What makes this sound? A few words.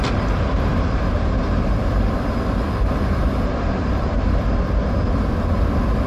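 fish splash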